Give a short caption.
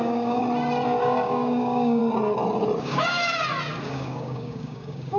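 Asian elephants calling in excitement at a greeting: several long, held roaring calls, broken by a few high trumpets that rise and fall.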